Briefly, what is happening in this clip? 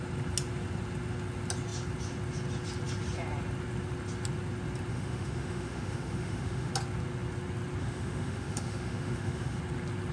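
A steady low mechanical hum with one constant tone runs throughout. Over it, a few sharp clinks of metal on a stainless steel cooking pot.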